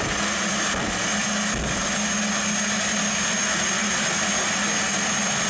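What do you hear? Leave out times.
Jet turbine engine of a jet-powered pickup truck running at idle with a steady high whine over a dense rush.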